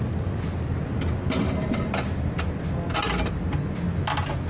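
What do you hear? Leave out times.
A lawn-and-garden battery being handled and set down into a welded sheet-steel battery box for a test fit: a few sharp knocks and scrapes of the plastic battery case against the metal box.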